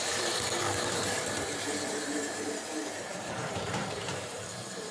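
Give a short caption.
Model railway locomotives running on the layout: a steady whine from the small electric motors and a light clatter of wheels on the rails, with a few sharper clicks.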